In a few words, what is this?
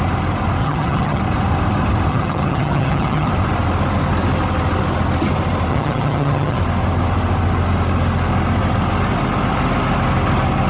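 tractor engine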